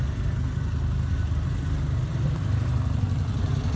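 Car engine running at low revs, a steady low rumble, as a car drives slowly past.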